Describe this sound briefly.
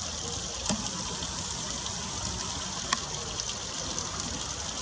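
Small trickle of water splashing steadily down over rocks, with a few faint clicks here and there.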